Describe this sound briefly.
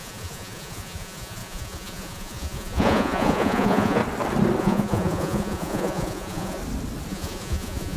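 Thunderstorm with steady rain.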